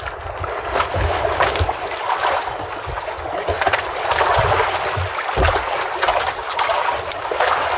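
Water sloshing and lapping against a small outrigger boat, with scattered knocks and clicks from handling on board and a low thump about five seconds in.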